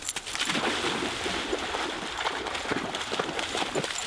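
Yellow Labrador puppy running through shallow swamp water, her legs kicking up a continuous churning splash that starts about half a second in and stops just before the end.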